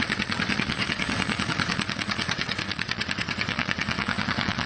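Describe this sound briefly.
John Deere two-cylinder tractor engine running steadily, its fast, even popping beat unbroken throughout.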